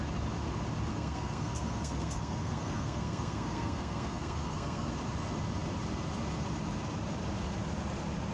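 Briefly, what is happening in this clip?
Steady engine, tyre and wind noise inside a Yutong coach moving at highway speed, with another coach running close alongside.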